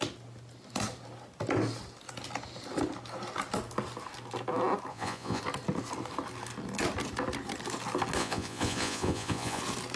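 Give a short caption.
Plastic shrink wrap crinkling and tearing as it is peeled off a cardboard trading-card box, with scattered sharp snaps and clicks; later the box's cardboard flaps are pulled open.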